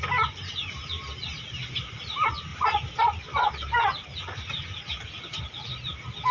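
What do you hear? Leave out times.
Farm poultry calling: a run of short clucks and calls.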